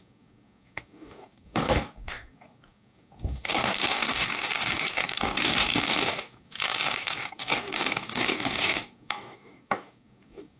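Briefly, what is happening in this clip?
Cookie packet being crinkled and rustled as a hand rummages in it for another shortbread cookie.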